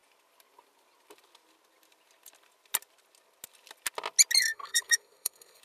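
Short vinyl squeaks and rubbing as a DXRacer gaming chair's headrest pillow is pressed onto the top of the backrest. A faint click comes about halfway through, and then a quick cluster of squeaks follows.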